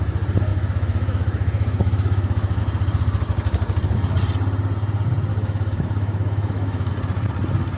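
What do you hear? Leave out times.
Motorcycle engine running steadily as the bike rides along, heard from the pillion seat: a low hum with a fast, even pulse.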